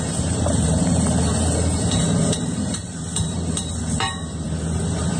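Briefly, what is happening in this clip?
Mallet tapping a sailboat propeller onto its shaft.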